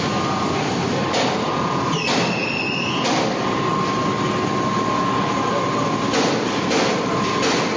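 Industrial laundry machinery running with a steady noise and a constant high whine, broken by several sharp knocks and a short squeal about two seconds in.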